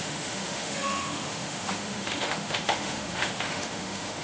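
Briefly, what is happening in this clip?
Pieces of food frying in hot oil in a frying pan, a steady loud sizzle.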